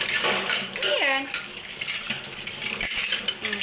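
Plates and utensils clinking and scraping in a stainless steel sink during hand dishwashing, with tap water splashing. About a second in, a short voice-like sound falls in pitch.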